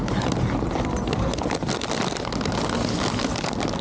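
Plastic and paper takeaway bags rustling and crinkling close to the microphone, many quick crackles over a steady low rumble.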